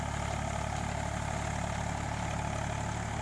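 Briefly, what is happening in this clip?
Eicher 485 tractor's diesel engine running steadily under load while it drives a rotavator through wet paddy-field soil, puddling the field for rice.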